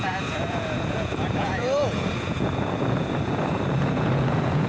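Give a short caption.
Motorcycle riding steadily along a road, its engine and wind noise on the microphone running together throughout, with a voice heard briefly at moments.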